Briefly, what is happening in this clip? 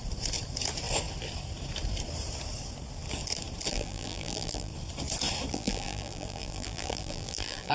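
Self-adhering flashing membrane (Vycor) being handled: its sticky sheet peeled and pressed into a door-sill corner, giving soft crinkling, crackles and a few sharp clicks.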